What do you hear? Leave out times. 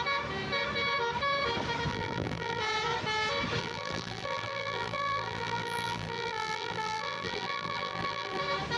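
Indonesian tour bus's Basuri V3 'telolet' multi-trumpet horn playing a continuous tune of short stepped notes, with the bus engine and road noise underneath.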